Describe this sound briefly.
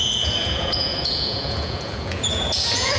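Basketball game sounds on an indoor court: players' sneakers give many short, high squeaks on the floor, while the ball bounces and feet thud.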